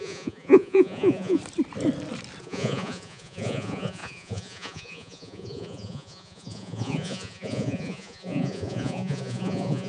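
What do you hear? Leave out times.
Two dogs, a German Shepherd and a black shaggy dog, growling in play while tugging on a rope toy.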